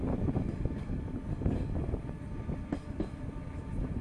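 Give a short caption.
Renfe Serie 442 electric train running along the line: a steady rumble with clatter from the wheels on the rails and a steady hum.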